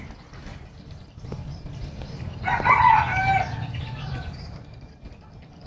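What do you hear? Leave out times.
Birds calling.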